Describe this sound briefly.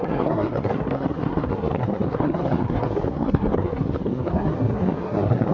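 Wind buffeting the microphone: a loud, steady rush of noise with a low rumble and no clear pitch.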